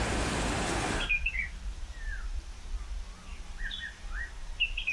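Dense city street noise cuts off abruptly about a second in, giving way to birds chirping: short, separate high calls over a steady low rumble.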